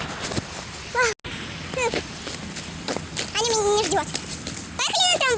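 A girl's voice in short snatches, with a held, steady-pitched call in the second half and louder talk starting near the end. Beneath it, footsteps and the rustle of a phone handled against a jacket, with a brief dropout about a second in.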